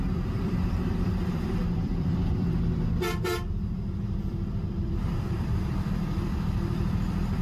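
Steady rumble of a bus travelling at road speed, with two short horn toots close together about three seconds in.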